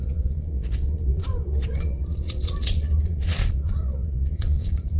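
Adhesive vinyl decal being weeded: a pointed weeding tool scratching and picking at the vinyl sheet in short, irregular scraping strokes, with the vinyl crackling as it lifts.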